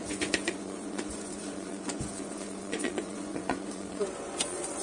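Scattered light clicks and taps as paratha dough is handled in dry flour on a metal plate, over a steady low hum that stops about four seconds in.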